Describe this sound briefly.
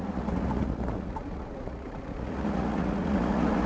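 A vehicle's engine runs on a rough dirt track, heard from inside the cabin.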